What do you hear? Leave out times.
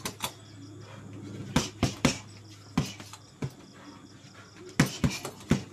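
Punches landing on a heavy punching bag.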